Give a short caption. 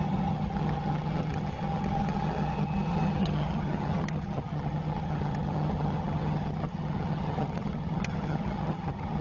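1970 Camaro Z28's 350 V8 running steadily under way, heard from inside the car, its pitch rising and falling gently with road speed.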